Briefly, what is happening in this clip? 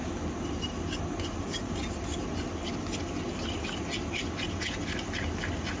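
Small silicone spatula stirring and scraping a thick white mixture in a tiny stainless steel bowl.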